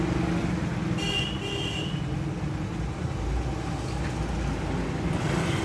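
Steady road traffic noise with a low engine drone, and a brief vehicle horn toot about a second in.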